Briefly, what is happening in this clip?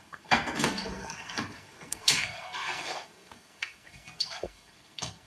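Kitchen utensils and dishes clinking and scraping: a few short scrapes and several separate sharp clinks, with quiet gaps between.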